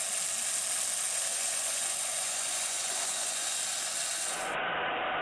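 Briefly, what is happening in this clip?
1:14 scale radio-controlled Tatra 130 model truck driving, its drive giving a steady mechanical whine.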